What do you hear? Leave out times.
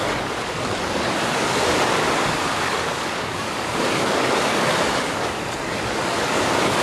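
Ocean waves breaking and washing up the beach.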